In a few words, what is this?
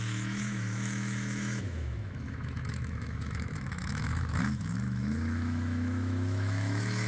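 monster truck engine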